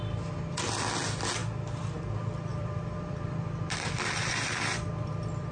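MIG welding arc crackling in short bursts of about a second each, about a second in and again about four seconds in, with another just starting at the end, while laying a root weld on steel plates at about 40 amps. A low steady hum runs underneath.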